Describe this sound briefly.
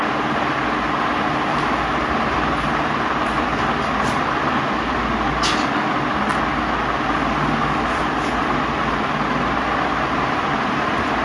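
Steady background hum and hiss with a few faint clicks.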